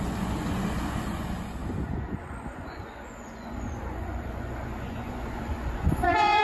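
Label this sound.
diesel train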